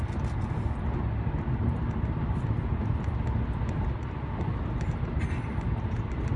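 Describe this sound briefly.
Steady road noise of a car on the move, heard from inside the car: a low rumble of engine and tyres with no clear events.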